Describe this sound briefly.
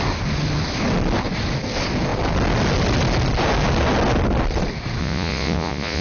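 Loud wind rushing and buffeting over the microphone of a Mobius camera riding in a high-power rocket's upper payload section as it descends under parachute. The noise surges and dips unevenly with no engine or motor tone.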